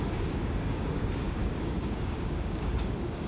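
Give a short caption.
Eleven-car Kawasaki R188 subway train pulling away along elevated track, its wheels running on the rails as a steady noise that slowly fades as it recedes.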